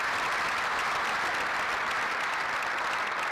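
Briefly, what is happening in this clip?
Audience applauding loudly.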